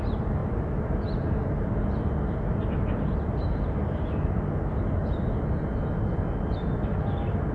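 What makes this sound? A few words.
bird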